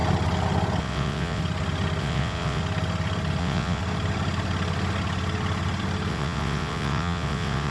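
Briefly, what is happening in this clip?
Motorcycle engine running steadily while riding, with wind rushing over the microphone.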